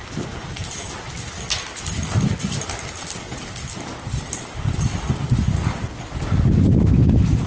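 Hoofbeats of a ridden sorting mare working in deep arena sand: dull, irregular thuds that come and go as the horse moves, loudest about six and a half seconds in.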